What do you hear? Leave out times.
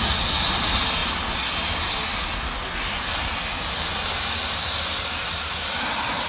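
Oxy-fuel cutting torches hissing steadily as they burn through thick steel plate. There are a few abrupt shifts in tone and level.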